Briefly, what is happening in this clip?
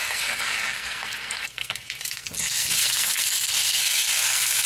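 Sausages sizzling as they fry in oil in a small square pan.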